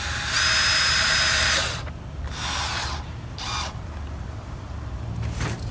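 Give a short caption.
Cordless drill driving screws through a plastic window frame into a wooden playhouse panel.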